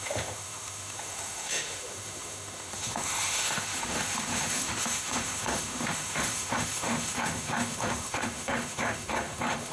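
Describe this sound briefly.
Metal spoon stirring vermicelli in a metal pot, knocking and scraping against the pot's sides, over the steady hiss of the simmering pot.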